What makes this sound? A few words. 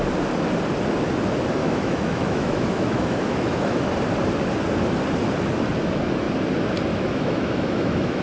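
stream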